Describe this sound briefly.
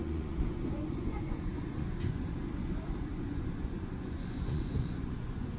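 Tobu commuter electric train running out of a station, heard from behind the driver's cab: a steady, loud low rumble of wheels on rail and running gear, with faint clicks now and then.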